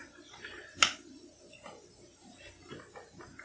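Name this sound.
tin can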